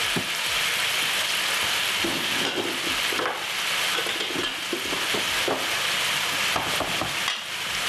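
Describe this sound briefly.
Sliced peppers and onion sizzling steadily in hot oil in a stainless steel saucepan. A wooden spoon scrapes against the pan now and then.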